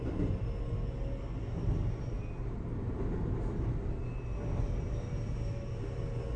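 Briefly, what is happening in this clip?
Keio 8000 series train heard from inside the passenger car: the Hitachi IGBT-VVVF inverter traction motors whine over a steady wheel-on-rail rumble.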